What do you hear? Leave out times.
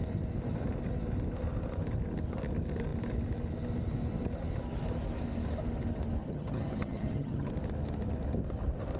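A vehicle engine running steadily, its hum drifting slightly in pitch, under a constant rumble of wind on the microphone.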